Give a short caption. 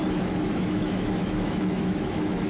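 Steady cabin drone of a Boeing 767-300 taxiing, its twin jet engines running at low thrust, with a constant low hum heard inside the passenger cabin.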